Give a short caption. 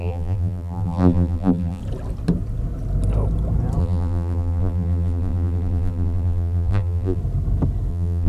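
Boat motor running steadily with a low hum.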